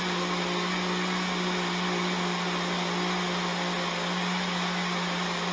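Cooks countertop blender running at one steady speed, its motor humming and whirring as it blends a thick liquid punch of stout, milk, oats, seeds and boiled carrot.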